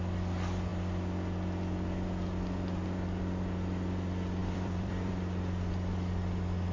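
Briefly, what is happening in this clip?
Pickup truck's engine and road noise heard from inside the cab while cruising at a steady speed: a constant low drone with three brief whooshes, likely passing traffic.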